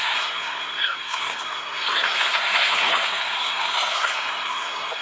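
Seaside ambience: ocean waves washing steadily, swelling about halfway through, with faint short bird calls over them.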